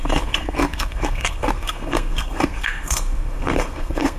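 Close-miked chewing of a mouthful of food eaten by hand: a steady run of wet mouth clicks and smacks, several a second, with now and then a light crunch.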